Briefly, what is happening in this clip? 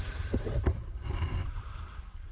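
Shallow sea water lapping and sloshing around a camera held near the surface, with wind buffeting the microphone as an uneven low rumble.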